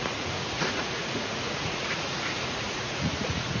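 Wind rushing through tall meadow grass and on the microphone, a steady hiss with a few faint ticks and low buffeting near the end.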